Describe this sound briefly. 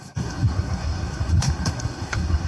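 Kitchen knife chopping garlic cloves on a wooden cutting board: an uneven series of sharp knocks of the blade against the board, about eight in all.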